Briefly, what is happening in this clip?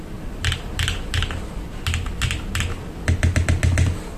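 Typing on a Mode Sonnet custom mechanical keyboard with an FR4 plate, lubed NovelKeys Cream Dreams linear switches, lubed stabilizers and full foam.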